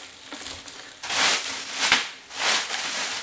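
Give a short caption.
A plastic bag of ice being opened and handled.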